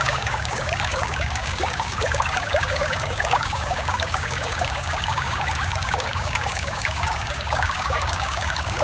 Soundscapes > Nature
r19 babbling brook
Field Recording. Babbling brook. North Georgia woods on rural/suburban property. Recorded on iPhone 11, version 16.2 using Voice Memos application. No additional microphones or buffers or anything used in recording. No edits or modifications. Pure nature.